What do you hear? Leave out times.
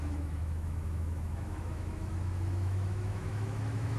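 The rear-mounted International Red Diamond 501 gasoline engine of a 1955 Gillig school bus, heard from the driver's seat, pulling the bus along under load. Its note climbs as the bus gathers speed.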